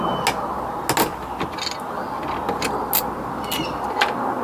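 Pliers gripping and working pressed-in gold-plated pins on a circuit board: a handful of short sharp clicks and knocks, the loudest a little over a second in, over a steady background hiss.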